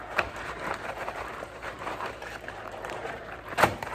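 Plastic zip-top bag holding lamb chops in marinade crinkling and rustling as it is handled, with one sharper crack near the end.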